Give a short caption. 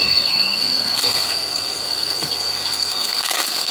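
A steady high-pitched insect drone with intermittent rustling and snapping of dry corn husks and stalks as ears of corn are broken off by hand.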